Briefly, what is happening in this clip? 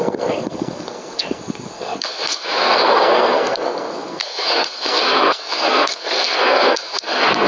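Rifle shots: about eight sharp cracks at irregular intervals, some in quick pairs, over a rushing noise that swells and fades.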